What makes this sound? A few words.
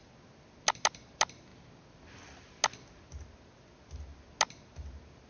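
computer mouse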